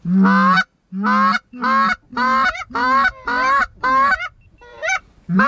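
A Canada goose call blown in a quick string of about nine loud honks, each breaking from a low note up to a higher one, with a short pause before the last two.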